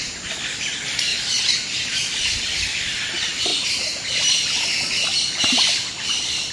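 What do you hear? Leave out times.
Amazon rainforest birds calling and chirping throughout.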